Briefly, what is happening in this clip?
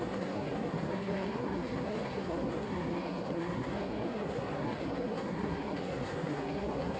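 Freight train's covered hopper cars rolling past: a steady, loud rush of steel wheels on rail with continual clicks from the wheels running over the track.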